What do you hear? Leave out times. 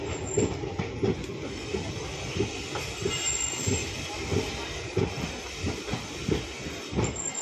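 Indian Railways passenger coaches rolling side by side through a station yard, their wheels clattering steadily over rail joints, heard close from the doorway of a moving coach. Brief high-pitched wheel squeals come a few times.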